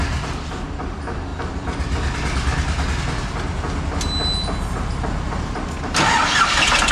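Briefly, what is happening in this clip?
Ford 3600 tractor's three-cylinder engine running with a steady low rumble.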